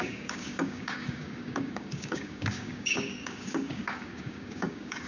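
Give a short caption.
A table tennis ball clicking back and forth off the rackets and the table in a long rally: many sharp, short ticks at an uneven pace.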